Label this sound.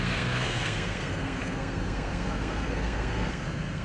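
engine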